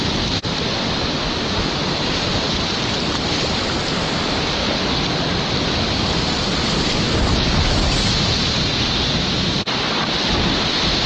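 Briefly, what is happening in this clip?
Loud, steady rush of whitewater rapids heard from a kayak running them.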